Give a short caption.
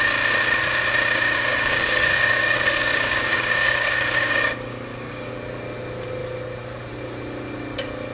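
Bench grinder wheel grinding a high-speed steel lathe tool bit.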